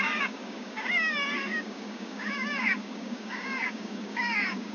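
Five short, high-pitched, mewing animal-like calls about a second apart, each rising and then falling in pitch.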